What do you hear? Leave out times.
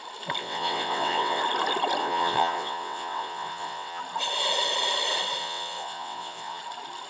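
Scuba diver breathing through a regulator, heard underwater.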